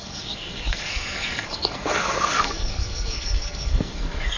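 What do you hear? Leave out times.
Small birds chirping along the river.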